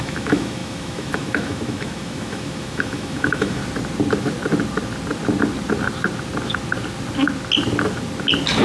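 Small scattered clicks and light scraping from fingers turning a new diaphragm clockwise onto a KNF diaphragm pump, with a louder bump near the end.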